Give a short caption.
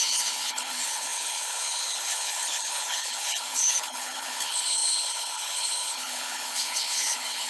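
Record Power BDS250 belt and disc sander running with a steady motor hum, a wooden block pressed against its sanding disc in repeated bursts of scratchy hiss.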